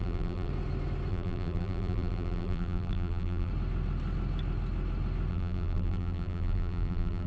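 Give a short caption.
John Deere tractor engine running steadily at idle, heard from inside the cab, while the hedge cutter's hydraulic arm is worked on its electric spool valves.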